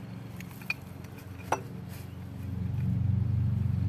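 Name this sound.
pipe wrench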